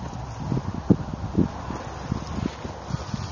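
Footsteps of a person walking on dry grass and dirt: dull, uneven thuds roughly every half second over a low steady rumble.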